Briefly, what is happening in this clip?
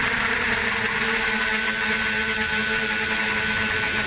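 Hexacopter's six electric motors and propellers running steadily in flight, heard up close from the frame: a whine of several pitches over a rushing noise. The pitch shifts slightly a couple of times as the throttle changes.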